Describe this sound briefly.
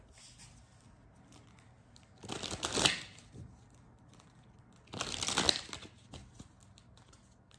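Tarot cards being shuffled by hand.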